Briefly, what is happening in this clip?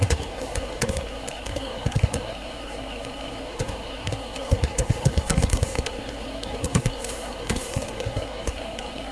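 Irregular clicks of typing on a computer keyboard, coming in bursts with pauses between, over a steady electrical hum.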